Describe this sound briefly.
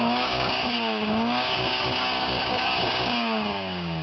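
Car engine and exhaust revved hard from idle.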